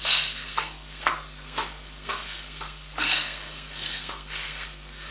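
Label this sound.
exercise breathing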